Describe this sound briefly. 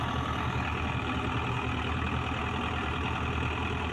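Tractor diesel engines running steadily at a constant pitch, with no revving.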